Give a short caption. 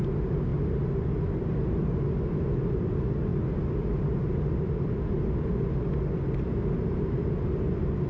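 Airbus A220 cabin noise in descent, heard from a window seat by the wing: a steady low rush of airflow and Pratt & Whitney PW1500G geared-turbofan engine noise.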